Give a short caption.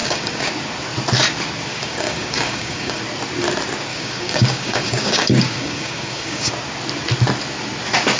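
Hard plastic PVC pipe fittings being handled and pushed together by hand: scattered light clicks and knocks.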